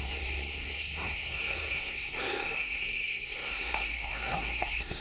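Steady, high-pitched chorus of forest insects, several droning tones at once, with a few faint ticks and scuffs beneath it.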